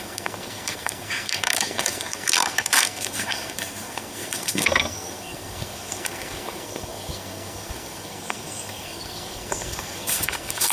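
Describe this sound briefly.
Crackling and rattling of thin plastic protective film being peeled off the auto-darkening filter of a plastic welding helmet, with handling knocks from the helmet shell.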